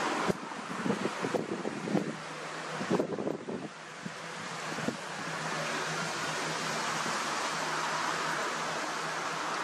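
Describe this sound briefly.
Wind blowing across the microphone, a rushing noise that swells in gusts with irregular low buffeting thumps.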